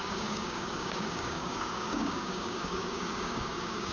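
Honeybees buzzing in an open hive: a faint, steady hum from the colony.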